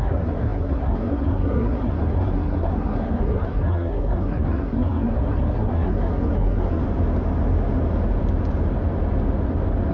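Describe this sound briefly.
Steady low rumble of a car cruising at highway speed, heard from inside the cabin: tyre and road noise with the engine underneath.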